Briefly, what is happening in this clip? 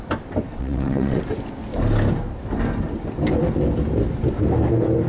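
Ex-London Underground 1959 Tube stock carriages rolling slowly along the rails.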